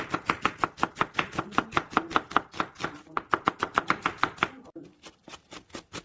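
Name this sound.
knife chopping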